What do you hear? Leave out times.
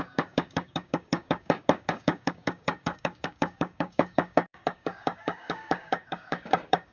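Wooden pestle pounding peppercorns in a clay mortar.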